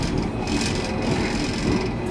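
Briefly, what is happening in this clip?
Hong Kong double-decker electric tram running along street tracks, heard from on board the upper deck.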